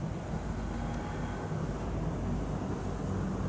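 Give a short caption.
Street traffic and wind on the microphone: a steady rumble of car engines and tyres on a snowy road.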